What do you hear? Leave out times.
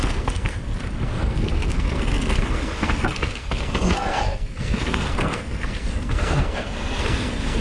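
Mountain bike descending a fast dirt trail at speed: a heavy wind rumble on the microphone over a constant rush of tyre and trail noise, broken by short knocks and rattles from the bike.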